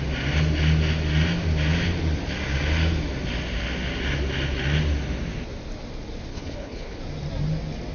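Rain falling on a flooded street, under a loud, uneven low rumble that dies away about five seconds in, leaving the softer hiss of the rain.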